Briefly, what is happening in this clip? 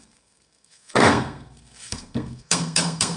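Steel parts of a rusted Kar98k rifle action being knocked, tapped and clinked during disassembly.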